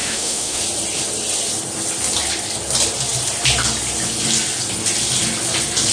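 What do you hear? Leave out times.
Shower running while someone showers: a steady spray of water splashing, with uneven splatters as the stream breaks against the body and surfaces. A faint steady hum lies underneath.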